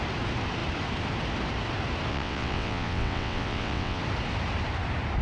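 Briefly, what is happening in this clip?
A 16-car N700A Shinkansen passing at about 263 km/h.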